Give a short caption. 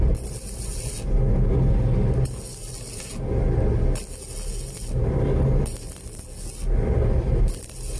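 Stick-welding arc from a Sasuke LCD 220S inverter welder with a 3.2 mm electrode, struck and broken again and again by tap-and-release.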